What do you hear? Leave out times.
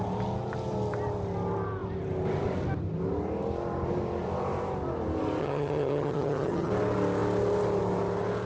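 Several stock car engines racing around an oval, their pitch rising and falling over and over as the cars rev through the turns and pass by, with some tire noise.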